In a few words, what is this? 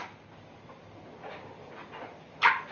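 knock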